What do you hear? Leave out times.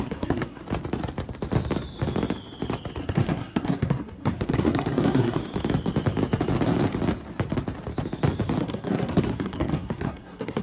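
Fireworks display in a dense, rapid barrage of shell bursts, bangs and crackle.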